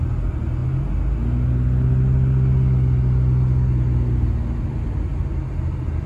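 Car interior while driving: steady engine hum and road noise, with the engine drone growing louder from about one and a half seconds in and easing off near the end.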